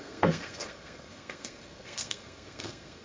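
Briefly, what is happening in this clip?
Scattered light clicks and knocks of small objects being handled.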